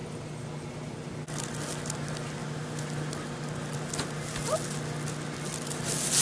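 Thin plastic produce bag crinkling and rustling as it is handled. The crackle starts about one and a half seconds in and is loudest near the end, over a steady low hum.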